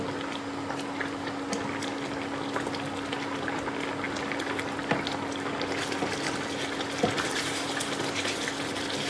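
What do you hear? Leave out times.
Rendang sauce simmering and bubbling in a nonstick frying pan while a wooden spoon stirs it, with scattered light clicks of the spoon against the pan. A steady low hum runs underneath.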